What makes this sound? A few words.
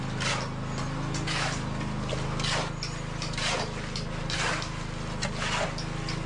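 shovel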